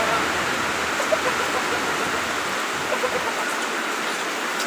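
Steady hiss of rain, with a couple of faint chicken clucks about half a second and three seconds in.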